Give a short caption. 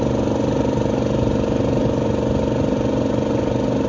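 1988 Champion oilless air compressor running steadily, a continuous machine hum with a few constant tones.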